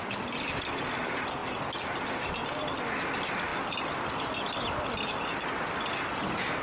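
Steady outdoor background noise with faint, indistinct voices of people standing nearby and a few light clicks.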